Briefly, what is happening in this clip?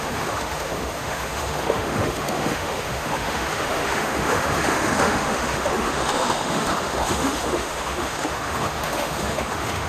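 Small sea waves lapping and washing against shoreline rocks, a steady wash with a few brief louder moments.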